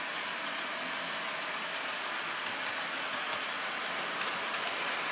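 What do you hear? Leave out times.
OO gauge model train, a diesel locomotive hauling coaches along the track, running steadily and growing louder as it approaches.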